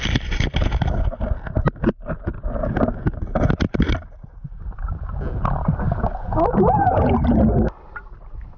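Muffled underwater rumble and bubbling with sharp knocks and clicks, heard through a camera held underwater while a diver grabs a painted crayfish under coral. About seven and a half seconds in, the camera breaks the surface and the sound drops to quieter water splashing.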